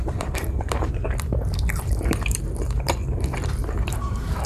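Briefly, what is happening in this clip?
Close-miked chewing of a mouthful of food: wet mouth clicks and smacks, many short clicks throughout.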